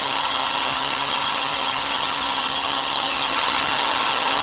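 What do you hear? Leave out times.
Electric hand drill running steadily at full speed, a high motor whine.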